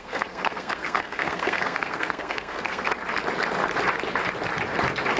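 Audience applauding, a dense steady clatter of many hands clapping.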